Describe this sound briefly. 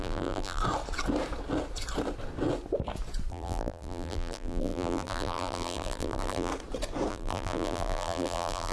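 Close-miked crunching and chewing of crushed matcha ice, mixed with a metal spoon scraping and scooping the ice in a plastic bowl.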